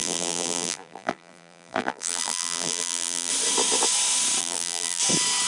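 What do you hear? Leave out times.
Cordless drill spinning a wire cup brush against the rusty steel head of a sledge hammer, scouring off rust.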